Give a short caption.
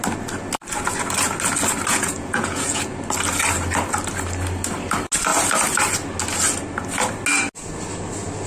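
Metal spoon scraping and clinking against a metal bowl while stirring semolina and curd into a thick batter, in irregular strokes broken by a few sudden cuts.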